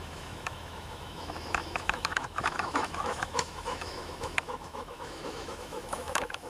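Young Alaskan Malamute panting close by, with irregular sharp clicks and knocks, thickest in the middle, as she noses and mouths a toy ball.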